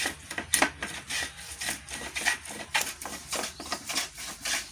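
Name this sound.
hand plane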